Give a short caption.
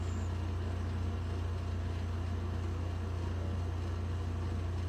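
Steady low hum with a faint even hiss over it, unchanging throughout.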